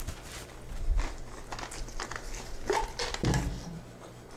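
Paper napkin crinkling and rustling as hands are wiped, with scattered small clicks. A little past three seconds in comes a single solid thump as a plastic tumbler is set down on the table.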